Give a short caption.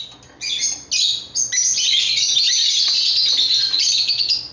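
African lovebirds chirping.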